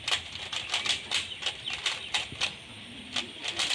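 Plastic 3x3 Rubik's-type puzzle cube being turned quickly by hand during a solve: quick, irregular clicks of the layers turning, about three a second, with a short pause near three seconds in.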